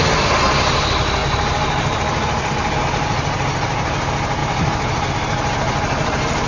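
Heavy diesel engine of a 16-tyre truck idling with a steady rumble. It comes in abruptly at the start, with a short louder burst in the first half-second.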